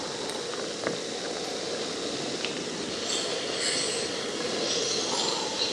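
Pork and vegetables sizzling in a hot carbon steel pan as they are stirred, with a clink of the utensil against the pan about a second in.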